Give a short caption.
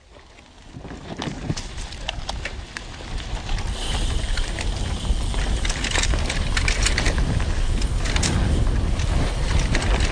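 Wind buffeting a helmet- or bike-mounted GoPro as a mountain bike picks up speed down a dirt trail, with the bike's chain and frame rattling and knocking over bumps.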